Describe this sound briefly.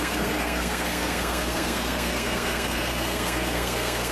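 Aquarium with its air bubbles running: a steady rushing wash of water and bubbling, with a low steady hum underneath.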